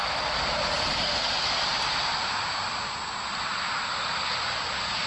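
A passing vehicle's steady rushing noise, loudest about half a second in and slowly fading.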